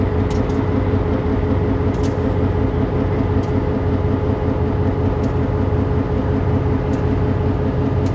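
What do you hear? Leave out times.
Diesel-electric locomotive idling, its engine holding one steady, unchanging note.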